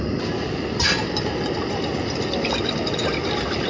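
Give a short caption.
Steady rushing noise like running water.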